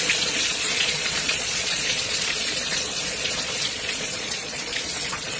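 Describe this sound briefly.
A whole block of paneer deep-frying in hot oil in a kadai: a steady sizzle that slowly fades.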